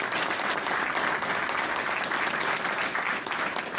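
Audience applauding, many hands clapping at once; the applause thins out near the end.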